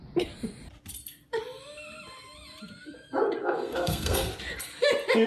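A dog whining and yipping in rapid, short, high-pitched cries. They are faint at first and get much louder about three seconds in.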